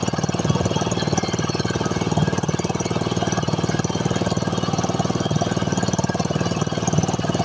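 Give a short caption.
A small wooden boat's engine running steadily while the boat is under way, with water and wind noise beneath it.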